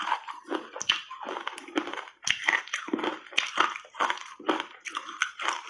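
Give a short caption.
Ice chunks coated in dry matcha powder being bitten and chewed: a dense run of irregular crunches, broken by short pauses.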